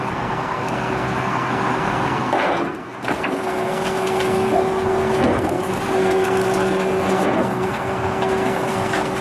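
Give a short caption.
Superior Pak rear-loader compactor on an Acco 6x4 garbage truck cycling its packer blade. A steady hydraulic whine runs over the engine, with dense cracking and splintering as wood and other hard waste are crushed.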